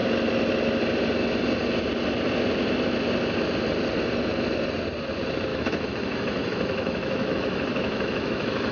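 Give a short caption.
BMW G650GS single-cylinder motorcycle engine running steadily while riding in city traffic, with wind and road noise on the bike-mounted camera's microphone.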